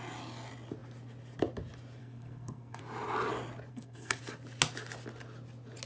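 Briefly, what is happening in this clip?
Clear plastic shrink wrap being peeled and torn off a cardboard box, crinkling and tearing.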